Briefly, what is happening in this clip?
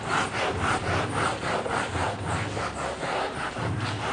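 Handheld whiteboard eraser wiping back and forth across a whiteboard, a steady run of quick rubbing strokes.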